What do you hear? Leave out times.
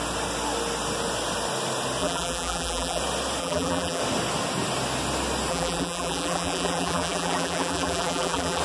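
Steady rushing of a waterfall, white water pouring and splashing over rocks.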